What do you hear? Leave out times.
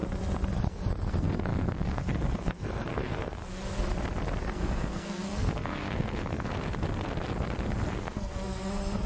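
RC model aircraft's motor and propeller heard from its onboard camera, its pitch rising and falling with the throttle. Wind buffets the microphone, and a steady high whine runs underneath.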